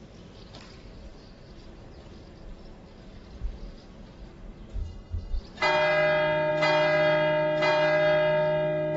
Soundscapes > Urban
250629 08h05 Albi Church of St. Salvy - Bells - MKE600
Subject : Recording the Church of St. Salvy with a shotgun mic aiming for the bells. Date YMD : 2025 June 29 Morning 08h05 (probably like 08h04 and 50s or there about.) Location : Church of St. Salvy Albi 81000 Tarn Occitanie France. Sennheiser MKE600 with stock windcover P48, no filter. Weather : Sunny no wind/cloud. Processing : Trimmed in Audacity. Notes : There’s “Pause Guitare” being installed. So you may hear construction work in the background.